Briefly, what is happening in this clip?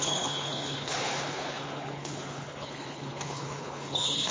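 Badminton rackets striking a shuttlecock in a doubles rally.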